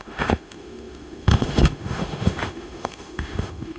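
Handling noise from the camera being moved and set down on a fabric couch: a few short thumps and rustles, the loudest two close together about one and a half seconds in.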